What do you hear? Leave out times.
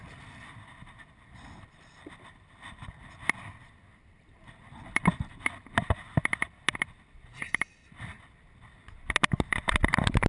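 Handling noise on a small boat: a few isolated knocks.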